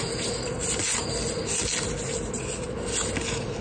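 Stack of Bowman baseball cards being flipped through by hand, the card stock sliding against itself in a few soft, short swishes.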